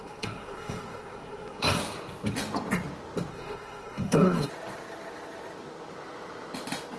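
Soft scattered clicks and two louder knocks about two and a half seconds apart, from a McIntosh MX4000 car CD head unit being handled as its knob is turned to skip tracks.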